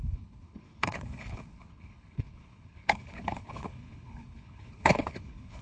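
Hard toy vehicles knocking against one another as they are handled in a muddy pile: a few sharp clacks about two seconds apart.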